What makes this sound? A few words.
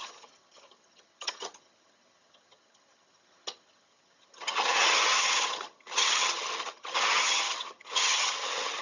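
knitting machine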